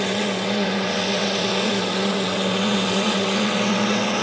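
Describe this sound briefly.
Turbocharged 5.9-litre Cummins diesel in an International D200 pickup under full load pulling a sled.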